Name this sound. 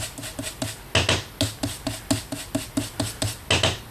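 ink blending tool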